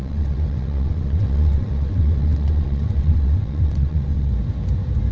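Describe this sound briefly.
Cabin noise inside an Embraer E175 landing.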